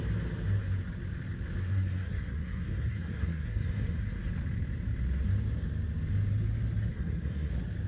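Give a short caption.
A safari vehicle's engine running as it moves off slowly: a loud, uneven low rumble.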